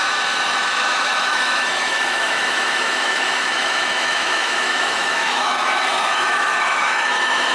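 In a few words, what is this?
heat gun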